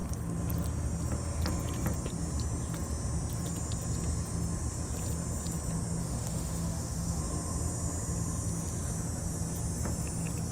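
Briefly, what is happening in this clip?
A steady, high-pitched chorus of insects such as crickets, over a steady low hum.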